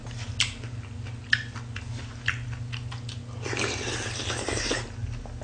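Close-up sounds of a person eating spicy cold raw-fish soup (mulhoe) with a spoon: soft chewing and scattered small clicks and crunches, with a louder, noisier stretch of about a second near the middle.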